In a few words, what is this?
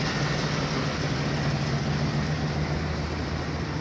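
car engine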